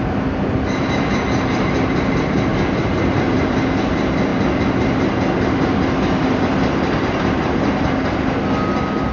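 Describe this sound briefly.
GO Transit commuter train rolling past on the rails, with a high steady whine over the wheel noise. After a sudden cut, a GO Transit MP40PH-3C diesel locomotive leads an arriving train, its engine running with a deep drone under the rail noise.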